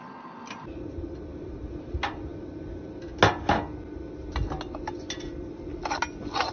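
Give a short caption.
Stick welding on square steel tubing.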